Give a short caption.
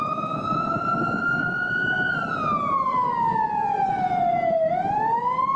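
Vehicle siren in a slow wail.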